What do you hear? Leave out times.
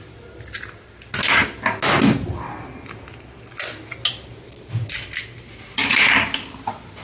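Raw eggs being cracked against the edge of a glass bowl and broken open, three in turn: a series of sharp cracks and taps with short quiet gaps between them.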